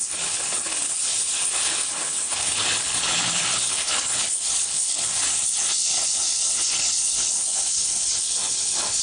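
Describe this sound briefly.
Brazing torch flame hissing steadily as it heats a bicycle frame's bottom bracket joint for brazing.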